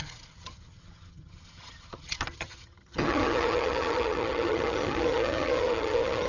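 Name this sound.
tractor engine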